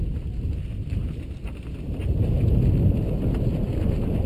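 Mountain bike rattling and knocking over rocks on a fast descent, heard through a helmet-mounted camera with wind buffeting its microphone: a steady low rumble with scattered sharp clicks and clunks.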